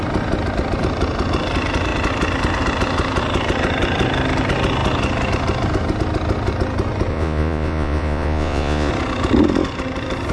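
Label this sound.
motorcycle engine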